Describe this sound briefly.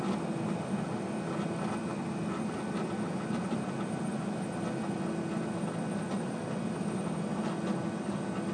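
Cockpit noise of a Piaggio P180 Avanti on final approach: the steady drone of its twin pusher turboprop engines and propellers with airflow, a low hum that swells and fades at times over a faint high whine.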